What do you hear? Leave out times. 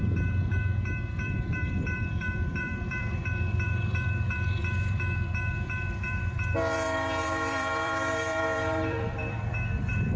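Railroad grade-crossing bell ringing steadily over the low rumble of an approaching freight train.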